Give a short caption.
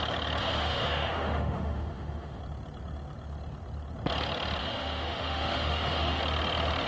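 Old Belarus tractor's diesel engine running steadily under load while driving a thresher that is being fed maize cobs, the two machines making one continuous mechanical din.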